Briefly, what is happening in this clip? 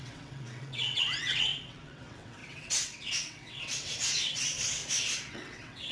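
Budgerigar chirping and chattering in short bursts.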